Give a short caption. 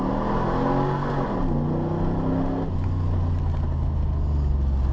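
1994 Camaro Z28's LT1 5.7-litre V8 heard from inside the cabin under hard driving.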